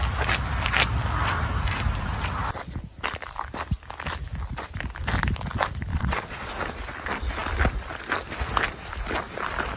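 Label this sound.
footsteps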